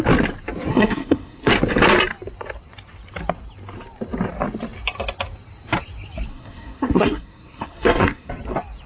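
Irregular knocks, taps and rustling of objects being handled, with the loudest knocks about one and a half seconds in and again around six and a half and seven and a half seconds in, over a faint steady high hiss.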